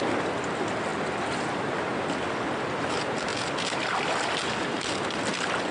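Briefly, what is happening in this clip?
Steady rush of a fast-flowing river.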